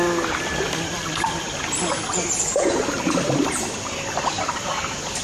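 An insect buzzing close by for about the first half-second, then faint trickling and dripping water with a few small splashes.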